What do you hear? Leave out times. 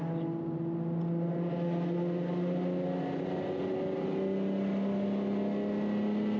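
Nissan 370Z's 3.7-litre V6 exhaust drones steadily under load in a tunnel.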